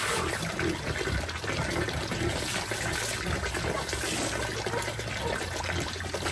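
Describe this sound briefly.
Pigs grunting in their pen.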